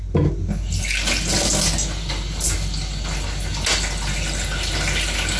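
Running water, starting with a sharp knock about half a second in and stopping near the end.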